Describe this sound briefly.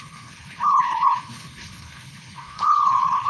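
Zebra dove cooing.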